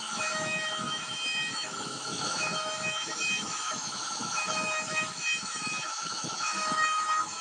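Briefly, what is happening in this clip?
CNC router spindle whining as its cutter carves a relief pattern into solid wood.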